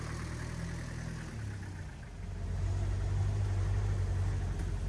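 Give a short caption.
Engine of an old open-backed 4x4 utility vehicle idling.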